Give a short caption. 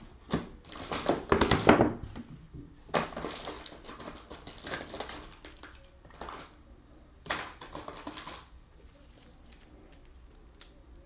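Computer keyboard being typed on in quick bursts of clattering keystrokes.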